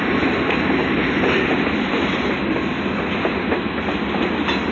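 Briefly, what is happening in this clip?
A freight train's cars rolling past at close range: a steady rumble of steel wheels on rail, with repeated clicking as the wheels pass over the track.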